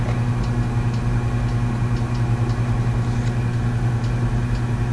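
Steady low electrical hum on the recording, with faint, irregularly spaced clicks of a computer mouse.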